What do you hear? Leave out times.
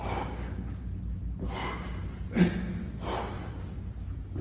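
A man's hard, rhythmic breaths of exertion.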